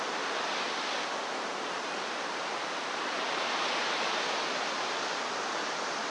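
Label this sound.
ocean waves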